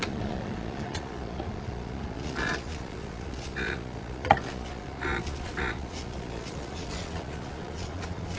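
Steady rumble of street traffic, with several brief short sounds and one sharp knock about four and a half seconds in.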